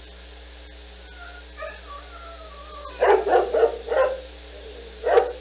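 A dog gives a faint high whine, then a quick run of four barks about two and a half seconds in and a single bark near the end.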